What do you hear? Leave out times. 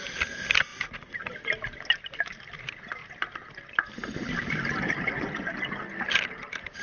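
Scuba diver breathing through a regulator underwater.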